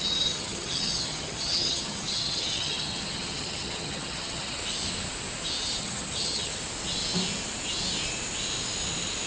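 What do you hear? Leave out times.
Robust cicadas (minmin-zemi, Hyalessa maculaticollis) singing.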